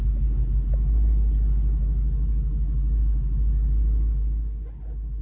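2014 Ford Coyote 5.0 L V8 in a 1967 F100 running at low, steady revs, heard from inside the cab as the truck rolls out slowly. The sound dips briefly about four and a half seconds in.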